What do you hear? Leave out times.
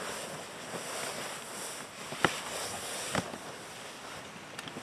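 Irregular sharp clicks and knocks scattered through, over a steady hiss that swells and fades.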